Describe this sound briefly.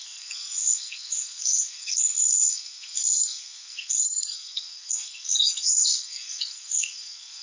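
Black-capped chickadees calling: a stream of short, high chirps and twitters.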